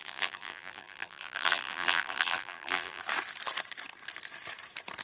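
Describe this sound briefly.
Shiny foil trading-card pack wrappers crinkling and tearing as packs are ripped open and handled. The noise comes in two spells.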